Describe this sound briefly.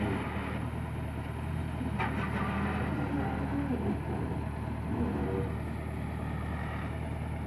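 Heavy diesel engines of a backhoe loader and a farm tractor running steadily.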